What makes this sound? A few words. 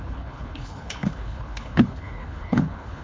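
footsteps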